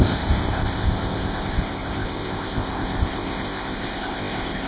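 Surf breaking and washing up a sand beach, a steady rush of water, with wind buffeting the microphone in a low rumble.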